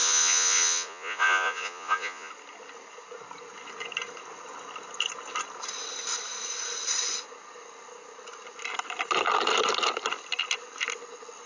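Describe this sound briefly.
Scuba diver's regulator exhalations heard underwater.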